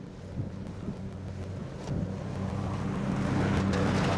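Husqvarna YTH22V46 lawn tractor's V-twin engine running steadily with its mower deck cutting tall grass and brush, growing louder as it approaches from about two seconds in.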